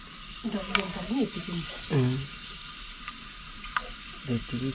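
Food sizzling as it fries in hot oil in a pan, being stirred, with a few sharp clicks of a utensil against the pan.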